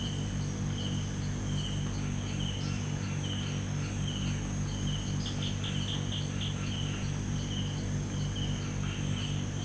Khrongkan Thanon Nai Mu Ban Mai Ngae Rd, Tambon Chong Kham, Amphoe Mueang Mae Hong Son, Chang Wat Ma - Atmo Resort Mae Hong So
Morning atmosphere in the woods near Mae Hong Son. Not much happening.